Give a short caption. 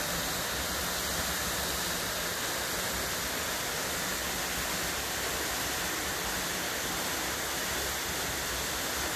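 Waterfall pouring down a rock face into a pool, a steady, even rush of water.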